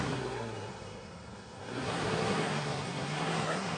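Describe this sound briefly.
Dodge Nitro engine, running on engine oil in place of gasoline, revved repeatedly while parked.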